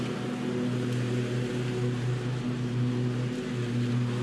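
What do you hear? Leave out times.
Riding lawn mower engine running at a steady speed while mowing grass with freshly fitted blades.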